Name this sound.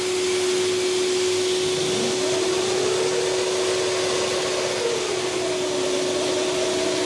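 vacuum cleaner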